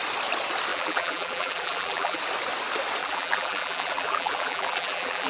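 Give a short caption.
Shallow, rocky stream flowing over stones: a steady, even rush of water.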